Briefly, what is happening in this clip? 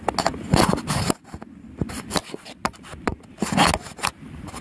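Handling noise from a hand on the camera: rubbing.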